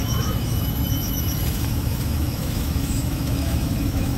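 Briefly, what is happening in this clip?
Outdoor background ambience.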